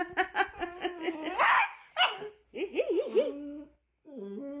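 Small dog growling and whining at its bowl of strawberries, with a sharp bark about one and a half seconds in and another short one just after. It is guarding its food.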